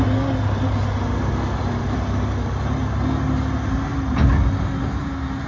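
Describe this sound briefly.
Volvo A25E articulated dump truck's diesel engine running under load and revving as the truck works and drives about.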